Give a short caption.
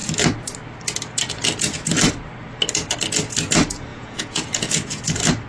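An UpLULA magazine loader clacking as it is squeezed over a 9mm Glock pistol magazine, and 9mm cartridges clicking into the magazine one at a time in an irregular run of sharp clicks.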